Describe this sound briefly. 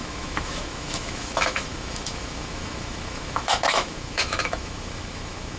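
Scattered clicks and light metal taps of a cable box's circuit board and its sheet-steel shield cover being handled and worked apart.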